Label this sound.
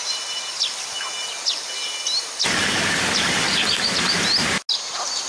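bird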